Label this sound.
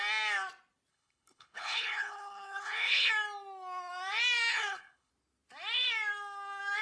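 cat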